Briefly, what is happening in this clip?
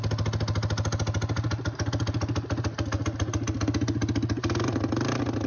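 Harley-Davidson army motorcycle's single-cylinder four-stroke engine running steadily at idle, started without trouble after nearly a year of storage.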